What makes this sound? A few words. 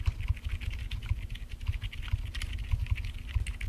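mechanical keyboard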